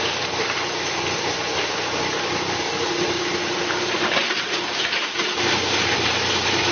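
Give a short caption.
Nelmor G1012M1 plastics granulator running, its three-blade rotor cutting plastic against the bed knives: a dense clatter of chopped pieces over the steady hum of the drive.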